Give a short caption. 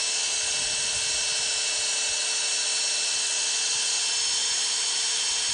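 VEVOR MD40 1100 W magnetic drill motor running steadily as a 10 mm twist drill bores through a metal plate about 5 mm thick.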